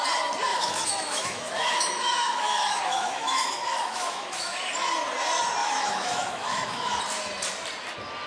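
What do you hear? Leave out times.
Basketball being dribbled on a hardwood gym floor, echoing in a large hall, with voices from players and spectators around it.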